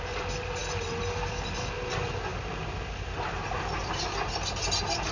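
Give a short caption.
Bulldozer working: its diesel engine runs steadily under load.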